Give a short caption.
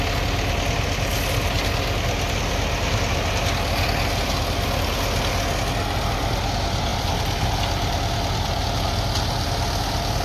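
Engine-driven groundnut threshing machine running steadily: a constant low engine drone with a steady hum over it, unbroken throughout.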